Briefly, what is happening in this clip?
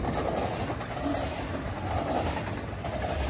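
Double-stack intermodal freight train passing close at speed. The steel wheels of the well cars give a steady, loud rumble, with a regular clicking over the rail joints.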